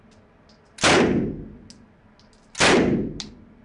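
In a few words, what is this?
submachine gun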